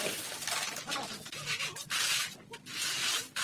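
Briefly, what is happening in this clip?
Hand tools scraping on wet concrete and gravel, many short rough scrapes one after another as the slab is spread and levelled with a trowel and straightedge.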